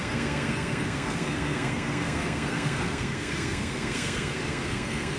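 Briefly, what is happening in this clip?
Corrugated carton-making machines running, including a flexo printer-slotter feeding cardboard sheets: a loud, steady mechanical din with a strong low hum.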